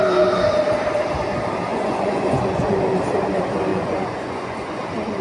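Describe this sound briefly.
Suburban electric local train running at the platform.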